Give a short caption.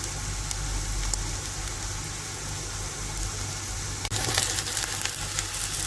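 Chopped onions and cubes sizzling in hot oil in a stainless steel pan.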